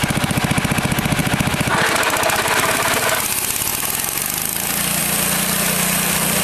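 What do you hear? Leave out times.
Kohler Command Pro 15 single-cylinder engine on a Wood-Mizer LT15 bandsaw mill starting on the key and running with a fast, even firing beat.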